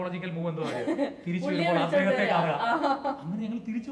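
Conversational speech mixed with chuckling laughter.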